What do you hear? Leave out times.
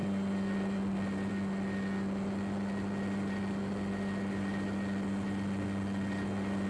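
RC model plane's motor and propeller running with a steady drone, picked up by the camera mounted on the plane itself.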